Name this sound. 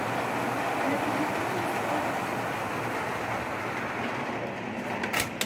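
rain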